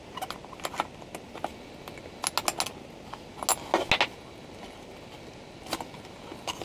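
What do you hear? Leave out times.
Small hand tools being handled on an aluminum heat-sink plate and hookup wire: scattered irregular clicks and taps with a few short scrapes, from pliers and wire cutters.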